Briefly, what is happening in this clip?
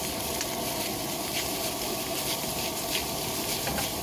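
Noodles and shredded cabbage sizzling in a large wok over a gas flame as a metal ladle stirs and tosses them, with short clicks of the ladle against the wok.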